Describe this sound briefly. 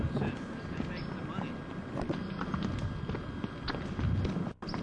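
Irregular footfalls and hoof clacks on a stony trail, with faint voices in the background.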